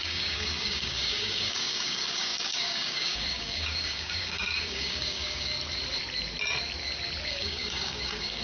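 Breadfruit chips frying in hot oil with a steady sizzle, broken four times by sharp clinks of metal tongs against the pot as the chips are lifted out.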